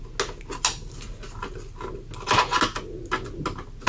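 Screwdriver backing a small screw out of a laptop's CD-ROM drive mounting: scattered light clicks and ticks of metal on metal, with a quick run of them about two and a half seconds in.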